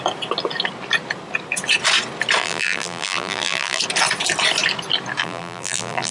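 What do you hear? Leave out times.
Close-miked chewing of a Taco Bell breakfast crunchwrap: irregular short crunches and mouth clicks, some coming in quick runs.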